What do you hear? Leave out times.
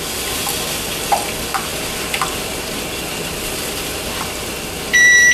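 A whisk stirring cheese sauce in an enamelled cast-iron pot: a soft steady scraping with a few light taps of the whisk against the pot.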